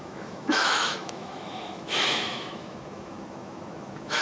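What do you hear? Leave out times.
A person sniffing and catching their breath.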